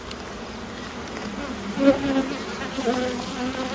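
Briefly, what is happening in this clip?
Honeybees buzzing around an open hive box.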